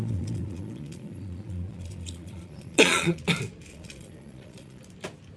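Kittens crunching dry kibble, a scatter of small crisp clicks throughout, under a low rumble that fades over the first couple of seconds. About three seconds in, two loud coughs come in quick succession.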